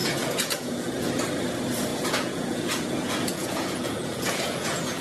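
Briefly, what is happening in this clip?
Forming press working a steel motorcycle mudguard in its die.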